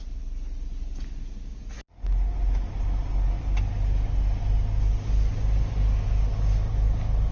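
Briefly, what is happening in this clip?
Volvo D13 truck diesel running with a steady low rumble, heard from inside the cab.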